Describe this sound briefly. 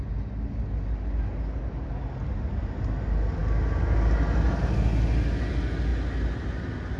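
Road traffic with articulated city buses driving past close by: a steady low engine drone and tyre noise that swells as each bus passes.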